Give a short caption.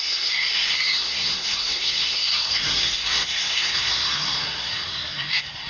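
Handheld angle grinder with a cut-off disc cutting through rusty square steel tube.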